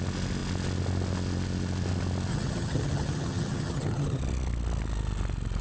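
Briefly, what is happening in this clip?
Motor and propeller of a Super Cub RC model plane, heard from a camera on the airframe.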